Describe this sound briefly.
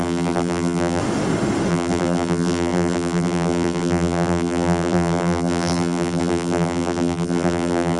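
Steady roar of a Boeing 777-200ER's engines and airflow heard from inside the passenger cabin.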